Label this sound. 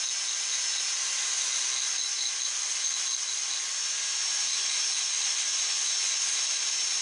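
belt sander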